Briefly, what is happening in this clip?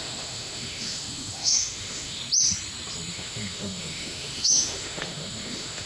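Steady high-pitched insect drone.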